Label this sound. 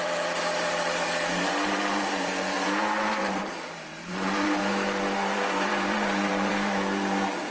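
car engine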